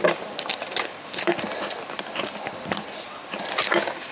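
Small sharp metallic clicks and taps from a lock pick working in the keyway of a Yale 50 mm brass padlock, irregular, with a louder click about one and a half seconds in and a quick cluster near the end.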